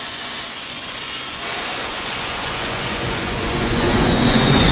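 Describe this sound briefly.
High-pressure water spray hissing as a pressure washer blasts chicken feathers out of a pickup truck's bed.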